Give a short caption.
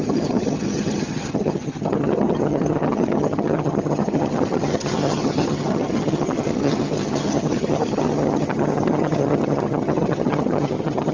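Wind rushing over the microphone together with the running noise of a motorcycle ridden at speed.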